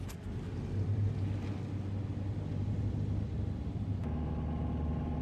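Steady low rumble of a vehicle's engine and road noise, heard from inside the cabin. About four seconds in, the sound changes and a steady hum joins the rumble.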